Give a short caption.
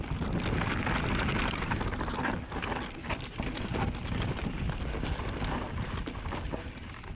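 Capra mountain bike riding fast down a rough dirt trail: tyre rumble with frequent rattles and knocks from the bike over bumps, and wind buffeting the microphone.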